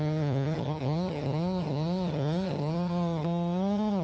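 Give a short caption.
Chainsaw high in a fir tree, running steadily.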